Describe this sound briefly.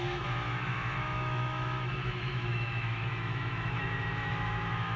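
Lamborghini Super Trofeo race car's V10 engine heard from inside the cockpit at racing speed, its note repeatedly climbing in pitch and dropping back as the car accelerates through the gears and slows for corners.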